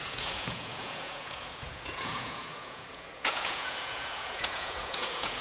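A badminton doubles rally: a string of sharp racket strikes on the shuttlecock mixed with thuds of players' feet on the court. The loudest strike comes about three seconds in.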